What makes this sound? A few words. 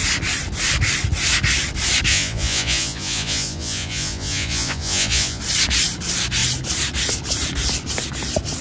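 sandpaper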